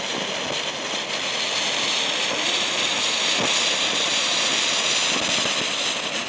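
Ground fountain firework burning: a steady, high hiss of spraying sparks with faint crackles, swelling a little louder after the first couple of seconds.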